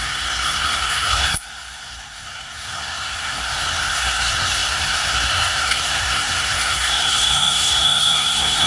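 Electric drill running a 3/8-inch bit through an aluminium bracket clamped in a vise, the bit worked sideways to elongate the hole. The motor whine drops off about one and a half seconds in, then builds back up and runs steadily.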